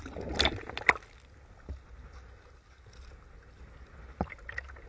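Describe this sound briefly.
Sea water sloshing and splashing around a camera held at the surface, over a steady low rumble, with a few sharp knocks.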